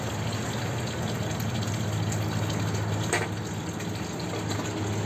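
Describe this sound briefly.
Water gushing steadily from a pipe into a concrete fish tank, over a low steady hum.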